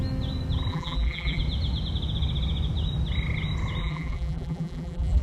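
Frogs calling in short, repeated trills, with a fast run of quick high chirps through the middle, over a low rumble.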